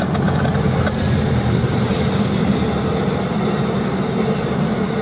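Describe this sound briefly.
Amtrak passenger train with a single P42DC diesel locomotive passing close by, its cars rolling over the rails.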